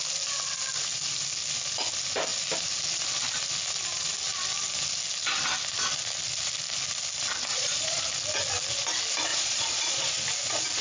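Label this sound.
frying onions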